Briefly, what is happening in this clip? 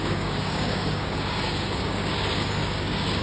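Peanut pouch packing machine running: the vibratory tray feeder and bucket elevator carrying peanuts give a steady hum under a broad rushing noise.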